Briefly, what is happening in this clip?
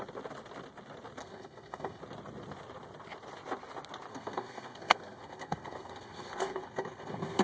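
Heavy rain on a car's roof and windshield, heard from inside the cabin: a steady hiss with many sharp individual drop hits.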